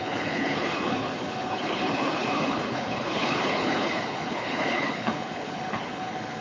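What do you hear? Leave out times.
Japanese railway level-crossing warning bell ringing steadily while a train runs past, its rumble building up and peaking before fading.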